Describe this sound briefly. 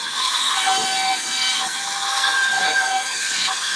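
CNC router spindle running with a steady high whine while its bit carves grooves into a wooden door panel. A hissing cutting noise rises and falls as the bit moves through the wood.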